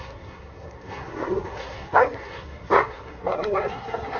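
Dogs barking and yelping in a fight: a few short barks, two sharp loud ones in the middle, then a quick run of barks near the end.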